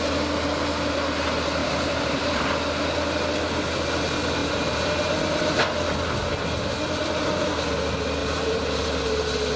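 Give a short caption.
Diesel engines of two tracked excavators running steadily as they dig.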